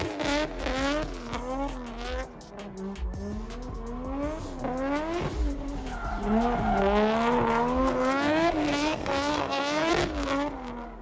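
A drift car's engine revving up and down over and over under quick throttle stabs while tyres squeal in a slide.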